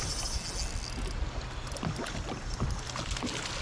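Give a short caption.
Wind buffeting the microphone on a small boat as a steady low rumble, with scattered knocks and clicks throughout.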